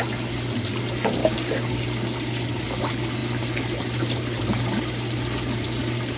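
Water splashing and trickling as it falls from a pipe onto the surface of a fish tank, with many small drips and bubbles, over a steady low hum.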